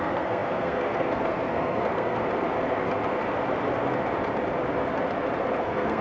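O scale two-rail model freight train, led by a Union Pacific SD45 on scale wheels, running past with a steady, even rolling noise of wheels on the rails.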